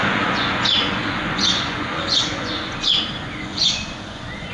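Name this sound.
bird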